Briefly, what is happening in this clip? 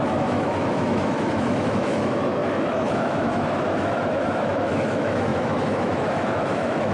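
Large crowd of basketball supporters chanting loudly in an indoor arena.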